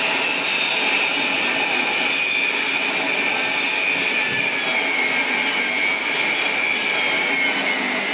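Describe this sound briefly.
Makita portable table saw ripping a long reclaimed floorboard: a continuous motor and blade whine over wood-cutting noise.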